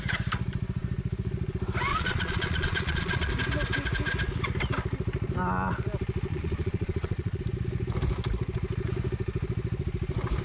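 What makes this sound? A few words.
motorcycle starter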